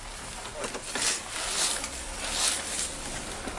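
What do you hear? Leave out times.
Rustling and brushing of a body-worn camera against clothing as the wearer shifts in the driver's seat of a car, over a low steady rumble.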